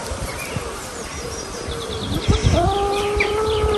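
Free-range brown hens foraging, with faint chirps and ticks at first. About two-thirds of the way in, a hen starts a long, steady, slightly falling drawn-out call that is still going at the end.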